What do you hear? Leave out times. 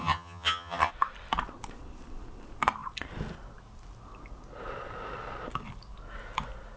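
Metal spoon clinking and scraping against a glass mug while stirring thick, sticky lotus root starch paste.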